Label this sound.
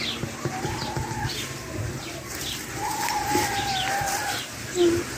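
bird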